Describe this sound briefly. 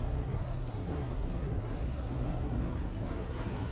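Motorboat engine running with a steady low hum, under the rush of wind on the microphone and water washing past the hull.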